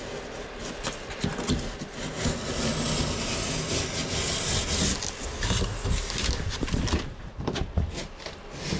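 Utility knife slicing through corrugated cardboard packaging, with the cardboard scraping and rustling and several sharp knocks.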